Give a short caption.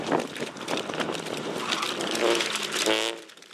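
Citroën Saxo rally car at full throttle. First a noisy pass with tyre and gravel noise.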